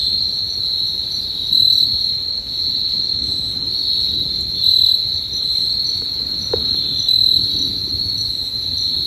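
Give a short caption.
Insects trilling steadily in a high continuous drone.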